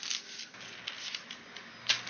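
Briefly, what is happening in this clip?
Parchment paper crinkling and rustling as a croissant is wrapped in it and pressed flat under a can rolled over the sheets, with scattered crackles and taps.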